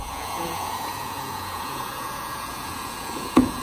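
Electric heat gun blowing hot air onto a dented plastic bumper to soften it, a steady rushing hiss. Two sharp knocks come near the end.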